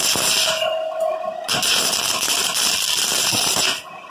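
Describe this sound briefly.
Electric arc welding a steel handle onto a perforated washing-machine drum.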